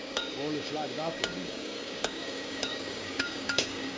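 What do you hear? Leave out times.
Blacksmith's hammer striking iron on an anvil: about seven sharp, irregularly spaced blows, each with a short metallic ring.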